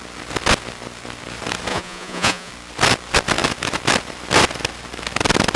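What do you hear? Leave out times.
Static on the 1.3 GHz analog video link's audio: a steady hiss with a faint low hum.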